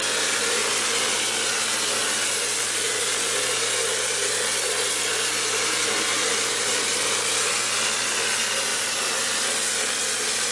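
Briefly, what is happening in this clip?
Air-powered drywall texture hopper gun spraying orange peel texture onto a ceiling: a steady hiss of compressed air and spattering mud.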